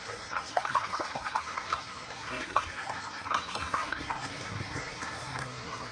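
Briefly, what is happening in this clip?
Hot oil crackling and bubbling around besan boondi (small pakoriyan) deep-frying in a large karahi, with many small irregular pops.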